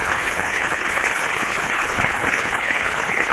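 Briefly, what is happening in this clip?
Heavy tropical downpour falling steadily onto flooded garden water and leaves, a constant, even hiss of rain.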